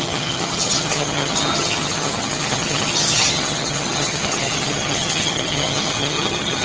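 Steady rumble and hiss of city traffic, with a few short hissing bursts.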